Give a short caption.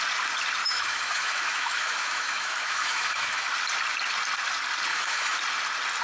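Steady rush of a flowing stream.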